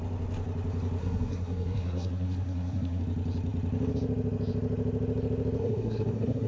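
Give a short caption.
Yamaha R7's parallel-twin engine running through a Toce full exhaust system while riding, holding a steady engine speed.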